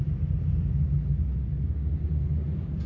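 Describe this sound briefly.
Car engine idling quietly at a standstill.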